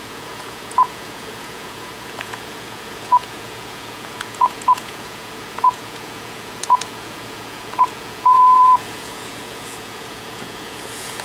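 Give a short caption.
Key-press beeps from a Uniden Loud & Clear DECT 6.0 cordless handset as its phone book entries are deleted one by one: about thirty short beeps at one pitch, irregularly spaced and sometimes in quick pairs.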